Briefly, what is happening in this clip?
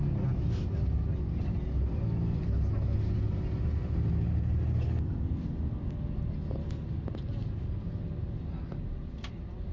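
A vehicle engine heard from inside the cabin, pulling away and accelerating.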